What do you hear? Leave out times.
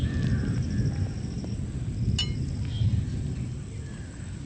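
Water with chopped vegetables bubbling in an iron kadai over a wood fire, stirred with a steel ladle, with a few sharp clicks of the ladle against the pan.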